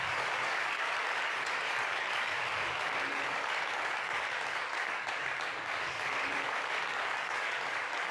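Audience applauding, steady and dense.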